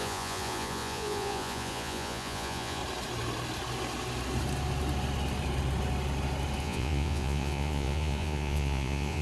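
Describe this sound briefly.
Kubota M6040SU tractor's four-cylinder diesel engine running under load as it drags a rotary tiller through flooded paddy mud.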